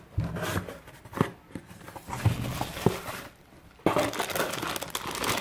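Bubble wrap and a plastic bag crinkling and rustling as hands unpack them, with scattered sharp crackles. About three and a half seconds in, the crinkling turns denser and continuous.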